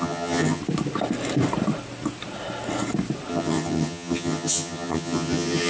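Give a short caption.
An 8-32 hand tap in a tap handle cutting threads into the soft metal of a shroud, heard as a faint, irregular run of small clicks, creaks and crunches as the tap is turned.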